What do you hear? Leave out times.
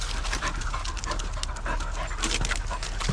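Small dogs panting close by, mixed with many short clicks and scuffs over a steady low rumble.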